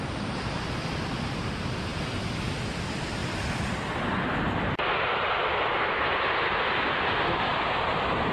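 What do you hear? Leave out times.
Ocean surf breaking and washing up a pebble beach, the wash swelling and easing continuously, with wind on the microphone.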